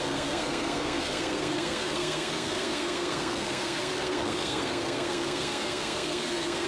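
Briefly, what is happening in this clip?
Motorcycle engine running hard and steadily as it circles the wooden Wall of Death drum, so loud that the recording is overloaded.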